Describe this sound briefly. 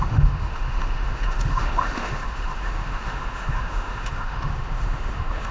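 Shallow seawater sloshing and wind on a camera held at the waterline, a steady low rumble, with faint voices of people in the background.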